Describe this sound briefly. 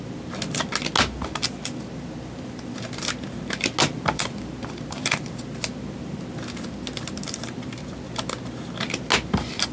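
Trading cards being handled by hand: irregular sharp clicks and taps in small clusters with short pauses between.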